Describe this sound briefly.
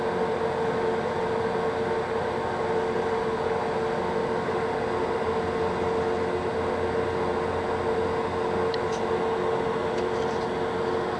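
Steady mechanical hum of reef aquarium pumps and filtration running, a strong mid-pitched drone over a constant hiss.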